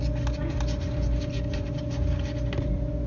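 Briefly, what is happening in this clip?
Baseball trading cards being handled and flipped through one by one, giving faint rustling and light scratchy clicks of card stock sliding over card stock, over a steady low hum.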